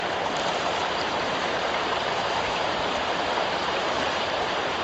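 Shallow river running over stones and gravel: a steady, even rush of flowing water.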